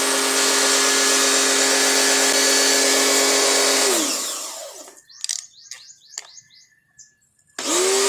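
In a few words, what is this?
pressure washer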